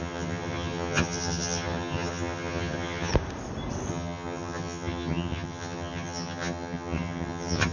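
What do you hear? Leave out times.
Small birds chirping now and then over a steady outdoor background noise, with a few sharp clicks.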